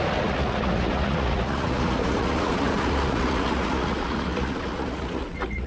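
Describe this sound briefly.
Water rushing and splashing along the hull of a fishing kayak running under its motor, with wind buffeting the microphone.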